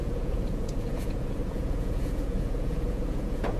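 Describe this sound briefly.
Steady low hum in a parked car's cabin, with a few faint clicks of a man chewing a soft bread sandwich.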